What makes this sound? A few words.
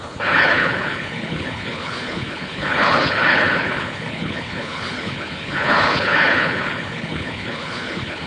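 breathing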